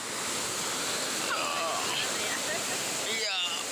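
Fast mountain river rushing over boulders in white-water rapids: a steady, dense water noise that grows louder over the first second.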